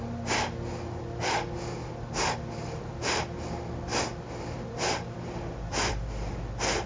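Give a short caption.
Kapalabhati (breath of fire) breathing.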